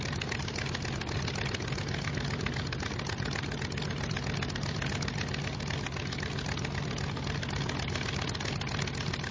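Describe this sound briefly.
Focke-Wulf Fw 190 A-8's 14-cylinder twin-row radial engine idling steadily with the propeller turning, warming up after the engine start.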